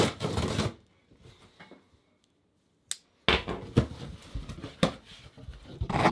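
A cardboard shipping box being opened by hand: packing tape slit and peeled off, then the cardboard flaps pulled open, in irregular scraping, ripping and rustling noises with a few sharp clicks. There is a quiet gap of a couple of seconds after the first burst.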